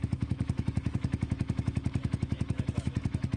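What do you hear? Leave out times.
Yamaha MX King single-cylinder four-stroke engine idling steadily through an aftermarket Akrapovic-style slip-on racing muffler, its exhaust pulses even and loud.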